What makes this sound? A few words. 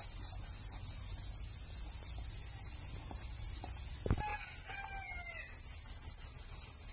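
insect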